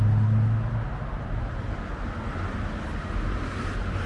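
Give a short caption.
Road traffic on a city street.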